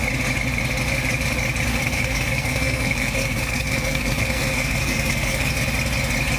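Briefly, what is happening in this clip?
1968 Chevrolet C10 pickup's engine idling steadily.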